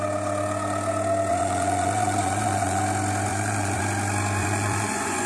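Monsieur Cuisine Plus kitchen machine's motor running its kneading program, the blade working flour, salt and milk into dough: a steady hum with a slowly rising whine.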